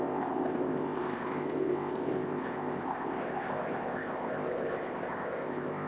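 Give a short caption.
Jet noise of a Panavia Tornado GR1 flying its display: a loud, steady rush from its twin turbofans.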